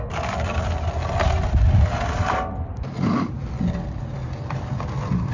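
A blower running with a steady rushing noise, which drops away about two and a half seconds in, leaving quieter handling noise.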